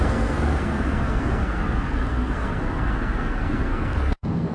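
Steady town-street noise of road traffic, with a low rumble. The sound drops out for an instant near the end.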